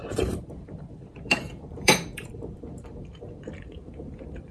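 A spoonful of soup taken off a spoon with a soft slurp, then quiet chewing and small mouth noises, with two sharp clicks about a second and a half and one and a half seconds in.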